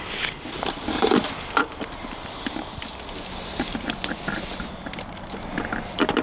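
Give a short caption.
Fabric rustling and small metal clinks as a wet carp weigh sling is handled and hooked onto hanging scales.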